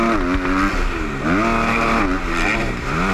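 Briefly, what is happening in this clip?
250cc motocross bike engine revving hard from the rider's helmet, its pitch climbing and dropping back again and again as the throttle is worked through corners and straights. Wind buffets the microphone, with a few sharp knocks from the bike over the dirt.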